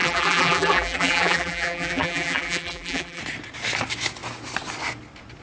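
Paper and plastic packaging rustling and crinkling as a package is searched by hand, densest in the first second, then a few light clicks and handling sounds that fade out near the end.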